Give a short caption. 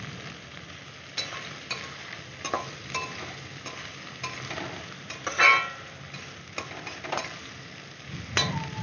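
Potatoes and sliced onions frying in oil in a steel kadai, with a steady sizzle.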